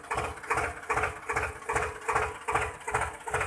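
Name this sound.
tractor engine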